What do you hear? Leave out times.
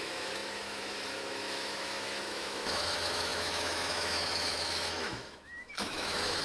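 Pressure washer running and spraying water over a car, a steady motor hum under the hiss of the jet.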